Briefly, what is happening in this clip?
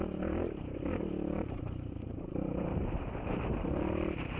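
Single-cylinder enduro motorcycle engine heard from the rider's helmet, revving up and dropping back again and again as the throttle opens and closes, with knocks and rattles from riding over rough, stony ground.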